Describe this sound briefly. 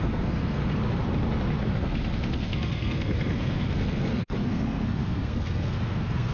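Steady loud rumble of wind and road noise while riding through traffic, heard on an action camera's microphone.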